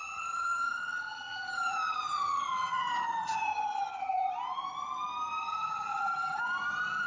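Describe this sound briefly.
Fire truck sirens wailing, two of them overlapping.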